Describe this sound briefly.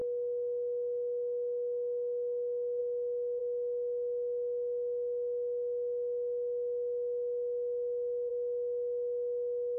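Television station's steady line-up test tone broadcast with the colour bars at closedown.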